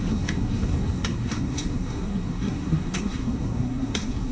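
A person chewing food with the mouth close to the microphone: scattered small, crisp clicks at an uneven pace over a steady low hum.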